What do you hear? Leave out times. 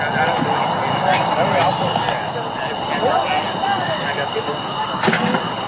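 Horses' hooves on a soft dirt arena floor as they lope and turn, with indistinct voices and calls throughout and a steady high tone behind.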